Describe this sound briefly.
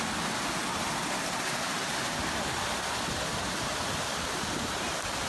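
Ocean surf breaking and washing up a sandy beach: a steady rush of waves and foam.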